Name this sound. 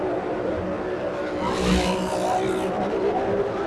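motorcycle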